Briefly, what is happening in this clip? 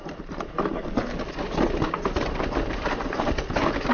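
Santa Cruz Bullit e-mountain bike rolling down a steep dirt singletrack: tyres crunching over dirt and leaf litter, with a constant, irregular rattle of clicks and knocks from the bike over bumps and a low rumble beneath.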